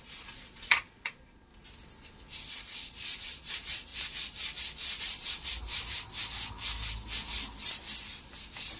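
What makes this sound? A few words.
scrubbing brush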